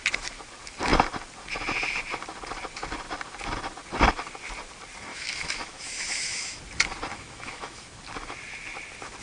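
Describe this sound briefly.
Footsteps of a hillwalker climbing steep rocky ground: boots scuffing and knocking on stones and heather at an irregular pace, with a few sharper knocks.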